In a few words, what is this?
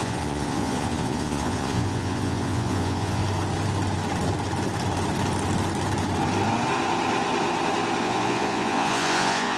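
race car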